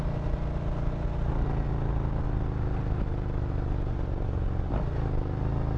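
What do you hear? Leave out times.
2017 Harley-Davidson Road Glide Special's Milwaukee-Eight 107 V-twin running under way. The engine pulls up in pitch and drops back several times as the rider accelerates and changes gear.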